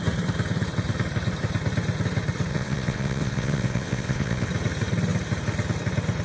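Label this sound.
go-kart engine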